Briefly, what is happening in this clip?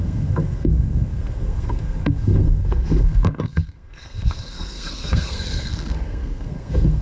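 Water slapping and lapping against a plastic fishing kayak's hull, with wind buffeting the microphone and scattered sharp knocks and clicks from the rod and reel being worked.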